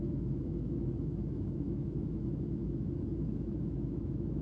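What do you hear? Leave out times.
Steady cabin noise of a Boeing 737-700 in descent: a low rumble of airflow and its CFM56-7B engines, heard from a window seat over the wing.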